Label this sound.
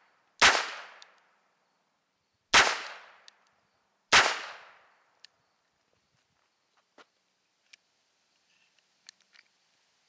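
revolver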